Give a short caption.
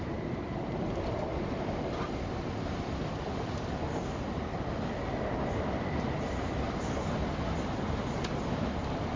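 Onboard running noise of a Class 317 electric multiple unit: a steady rumble of wheels on the rails with a few sharp ticks.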